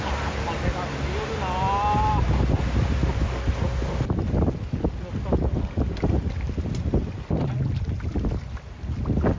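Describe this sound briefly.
Wind buffeting the microphone and water rushing past a small anglers' ferry boat under way.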